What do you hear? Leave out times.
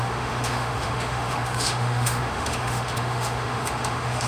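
People chewing ripe mango flesh: scattered small wet clicks and smacks of mouths and lips, over a steady low hum.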